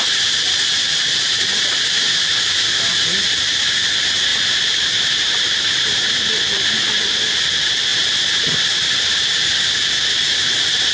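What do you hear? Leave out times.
A steady insect chorus: a continuous high-pitched drone that holds level without a break.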